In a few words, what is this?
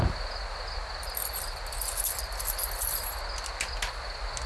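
footsteps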